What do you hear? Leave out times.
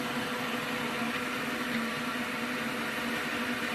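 A few clicks.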